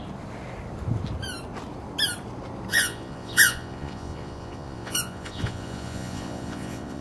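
A small squeaky ball squeaking as a Dogo Argentino puppy chews it. There are five short, high squeaks, the first near the start of the second second and the last about five seconds in, the fourth the loudest.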